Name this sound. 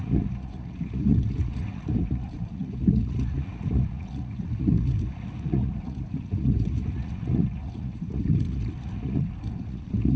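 rowing boat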